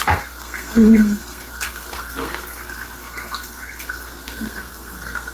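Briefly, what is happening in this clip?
Kitchen tap running steadily into a sink.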